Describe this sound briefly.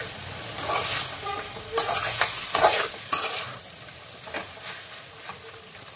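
Raw mutton pieces frying with onion and tomato in a metal kadai, sizzling while a steel spoon stirs and scrapes through them, with sharp clicks of the spoon against the pan.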